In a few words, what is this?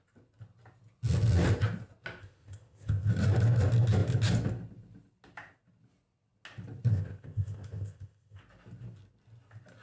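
timing belt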